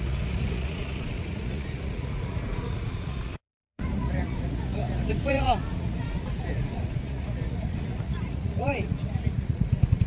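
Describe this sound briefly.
Roadside traffic on a highway: a steady low rumble of vehicles.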